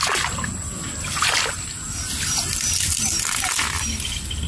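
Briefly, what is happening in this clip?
Shallow muddy water sloshing and splashing as a plastic bottle trap is pushed into place by hand, with a few sharp knocks and trickles.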